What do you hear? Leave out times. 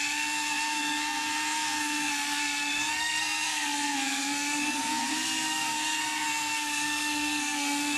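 iFlight ProTek35 cinewhoop FPV drone's brushless motors and ducted 3.5-inch propellers whining steadily in flight, the pitch rising and falling slightly as it flies.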